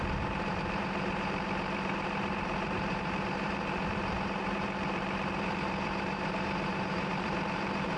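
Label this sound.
fire engine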